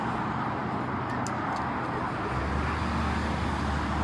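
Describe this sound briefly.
Steady outdoor background noise of road traffic.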